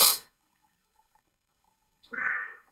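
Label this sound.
sneeze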